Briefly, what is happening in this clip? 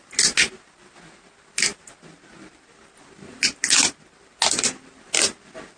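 Small blue plastic bottle cap and seal bitten and pried with the teeth: a handful of short, sharp cracking clicks.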